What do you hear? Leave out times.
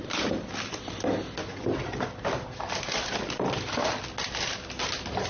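Packaging crinkling and rustling while a motherboard I/O shield is taken out.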